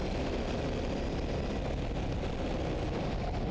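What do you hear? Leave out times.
Go-kart engine running hard throughout, loud, its pitch climbing along each straight and dropping into the corners, several times over.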